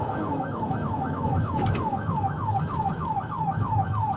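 Police patrol car siren in fast yelp mode, sweeping up and down in pitch about three and a half times a second, heard from inside the car over the engine and road rumble.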